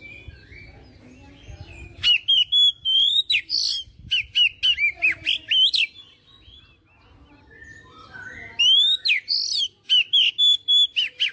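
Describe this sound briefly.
Oriental magpie-robin (kacer) singing.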